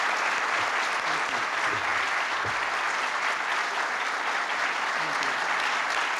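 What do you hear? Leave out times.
Audience applauding.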